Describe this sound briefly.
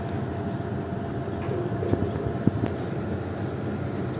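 Yardlong beans sizzling in a wok while a spatula stirs and tosses them, with repeated scrapes and clicks against the pan.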